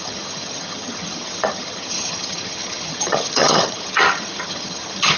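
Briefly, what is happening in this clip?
Pork fillet medallions sizzling in a frying pan of bubbling white wine and prunes over medium-high heat.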